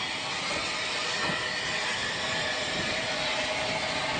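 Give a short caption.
Bulleid Battle of Britain class Pacific steam locomotive 34081 '92 Squadron' moving away after passing close by, with a steady hiss of steam over the low rumble of its running.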